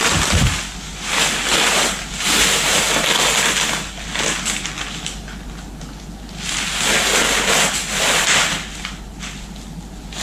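Soft plastic packaging, bubble wrap and a plastic bag, crinkling and rustling as it is handled and squashed together. It comes in two stretches with a lull between, with a sharper crackle near the end.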